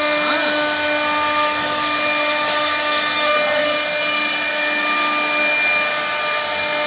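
CNC wood router's spindle running while its bit carves a wooden door panel: a steady whine made of several constant pitches over a hiss.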